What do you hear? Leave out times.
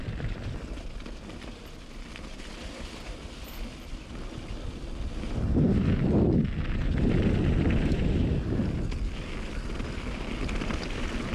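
A vehicle pulling away and getting up to speed, with heavy wind rushing over the microphone.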